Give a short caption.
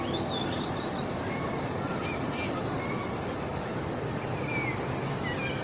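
Small birds chirping and calling now and then over a steady high-pitched insect drone, likely crickets.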